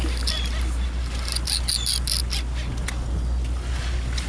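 Sportfishing boat's engine droning low and steady. About two seconds in comes a quick run of about eight high chirps.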